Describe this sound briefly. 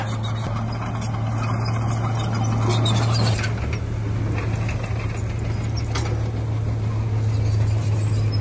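Heavy earthmoving machinery's diesel engine running steadily with a constant low hum.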